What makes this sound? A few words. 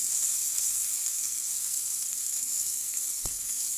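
frying pan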